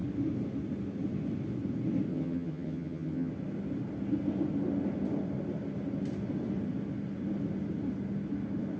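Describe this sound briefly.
Argo Parahyangan passenger train running along the track, heard from inside the carriage: a steady rumble with a constant low hum.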